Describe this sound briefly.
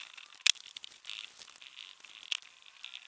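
Hand sanding hardwood with sandpaper.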